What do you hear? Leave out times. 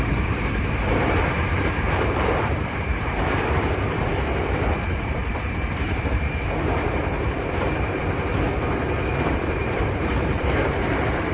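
Hankyu 7300 series electric train running at speed.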